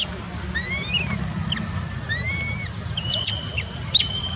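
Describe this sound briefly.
Baby macaque screaming in distress.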